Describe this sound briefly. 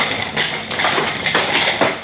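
Nunchaku being swung and struck in fast combinations: the sticks and chain clack and rattle in an irregular run of sharp strokes, with a few heavier knocks.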